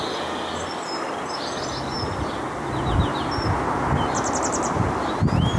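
Distant Class 66 diesel freight locomotive approaching, a faint rushing rumble that grows from about halfway, with songbirds chirping and trilling over it. Two short low thumps near the end.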